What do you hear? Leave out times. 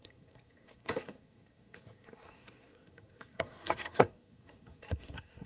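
Clear plastic packaging being handled and a model airliner in its plastic case lifted out of the box.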